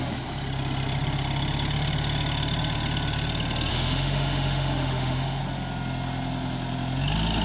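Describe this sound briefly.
Kubota tractor's diesel engine running hard under load, its pitch sagging and picking up again several times as it drives a rotary tiller through deep, waterlogged mud.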